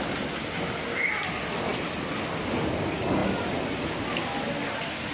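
Hailstorm: a dense, steady patter of hail falling on the ground and hard surfaces.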